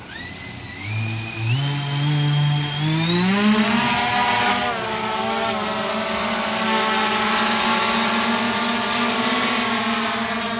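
Multirotor drone's electric motors spinning up: their whine rises in steps over about three seconds as it lifts off, then settles into a steady buzz as it climbs.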